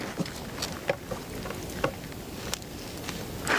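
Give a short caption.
Campfire crackling, with scattered small wooden knocks as a sharpened stick is worked upright into the ground.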